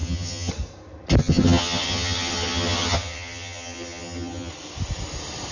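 Harbor Freight Titanium 65 amp plasma cutter's torch on a CNC robot cutting a hole in steel plate: after a brief dip, the arc strikes with a sharp crack about a second in and hisses loudly as it cuts. The arc cuts off suddenly about two and a half seconds in, leaving a quieter steady air hiss.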